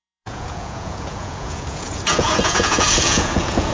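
Silence, then a car's engine running, heard from inside the car's cabin. The noise gets louder about two seconds in.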